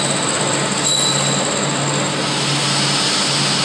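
Milling machine running with a steady hum while its end mill cuts the workpiece, fed toward the marked line.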